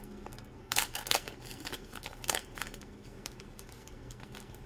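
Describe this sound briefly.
Foil trading-card pack wrappers being torn open and crinkled by hand, with cards being handled. The sharp crinkles come in irregular clusters over a low, steady hum.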